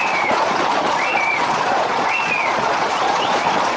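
Dense, steady clatter of many horses' and Camargue bulls' hooves on a paved street. Three short high whistle-like calls, each rising and falling, come about a second apart.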